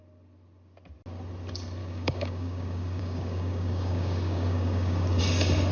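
Steady low electrical hum and room noise with no speech, jumping suddenly louder about a second in, with two sharp clicks shortly after and a short hiss near the end.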